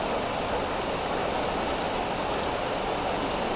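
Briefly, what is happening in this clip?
Shallow, fast-running river current rushing over rocks: a steady, even rushing without breaks.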